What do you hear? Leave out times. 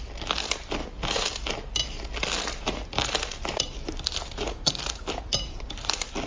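Shimmery green slime squeezed, stretched and kneaded by hand, giving a dense, steady run of small sticky crackles and pops.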